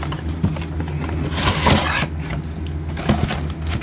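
A steady low hum with brief handling noises over it: a short rustle ending in a sharp knock about two seconds in, and a fainter rustle or tap near the end.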